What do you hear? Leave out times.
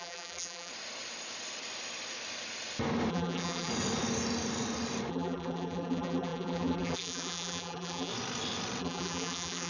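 Kitchen knife blade ground on a motor-driven grinding wheel.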